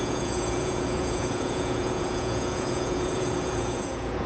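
Steady machinery hum and rumble, with a faint high whine that cuts off about four seconds in.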